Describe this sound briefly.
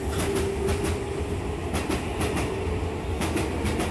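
JR East 251 series Super View Odoriko electric train running through a station: a loud rumble with rapid clickety-clack of wheels over rail joints and a steady hum.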